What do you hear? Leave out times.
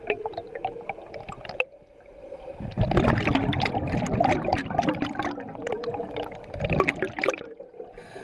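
Scuba diver breathing through a regulator underwater.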